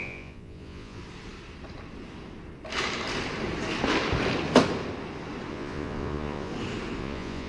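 Ice hockey skates scraping and carving on the ice, starting up about two and a half seconds in, with one sharp crack of a stick or puck about four and a half seconds in.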